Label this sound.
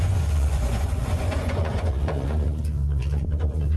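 truck engine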